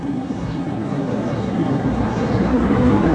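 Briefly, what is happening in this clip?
Outdoor background with birds chirping.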